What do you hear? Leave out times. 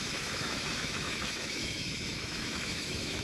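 Mountain bike riding down a dirt singletrack.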